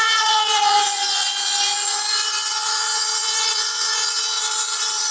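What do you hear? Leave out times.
Small rotary multitool with a thin cut-off disc cutting through the thin metal wall of a 5-litre beer keg.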